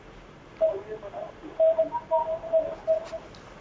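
A faint, muffled voice coming over a telephone line, thin and cut off above the phone band, in short broken stretches: a caller's line being connected.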